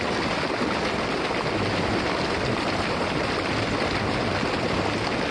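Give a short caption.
Steady splashing hiss of a water jet spraying from a pipe onto a pond's surface.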